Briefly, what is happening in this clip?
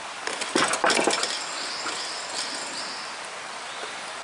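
Kitchen knife slicing an eggplant on a wooden cutting board: scattered sharp knocks of the blade striking the board.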